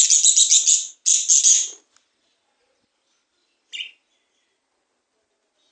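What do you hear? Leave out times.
Budgerigars chirping in quick high chattering bursts.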